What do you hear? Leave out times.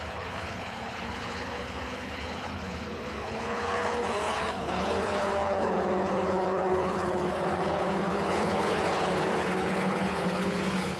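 A pack of mini stock race cars running together on a dirt oval, many engines under power at once. The sound swells loud as the field comes by close, eases as it goes down the far side, and swells again as it comes back round.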